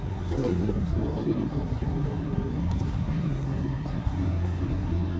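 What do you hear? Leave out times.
Road traffic.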